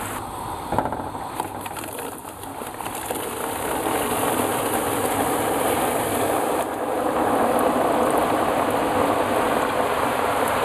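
Hot oil sizzling as small squares of struffoli dough deep-fry in a tall aluminium pot, with a few light knocks near the start. The sizzle grows louder and denser partway through as a fresh batch of floured dough pieces is tipped into the oil.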